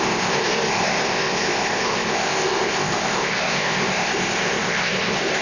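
A propane-fuelled Toyota forklift engine idling roughly, its note rising and falling about once a second. It is running rich and rough because of a vacuum leak.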